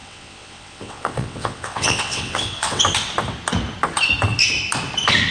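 Table tennis rally: the ball clicking sharply off the bats and the table in quick succession, with short high pings, starting about half a second in after a quiet moment and growing louder.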